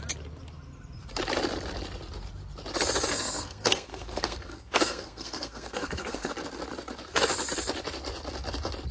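Dry straw rustling and crunching in uneven bursts as Khillar bullocks nose through and feed on it, with a few sharp clicks. A short chirp near the start.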